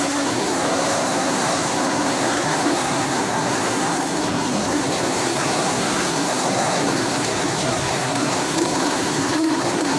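A field of winged dirt-track sprint cars racing, many engines running together, loud and continuous, the pitch wavering up and down as cars come through the turns and past.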